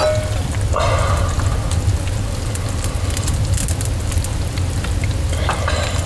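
Food sizzling in a pan on top of a titanium wood-burning stove, with the wood fire crackling in the firebox. A utensil scrapes and clinks against the pan a few times as the food is stirred.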